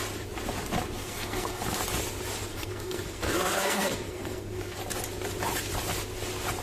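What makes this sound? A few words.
zipper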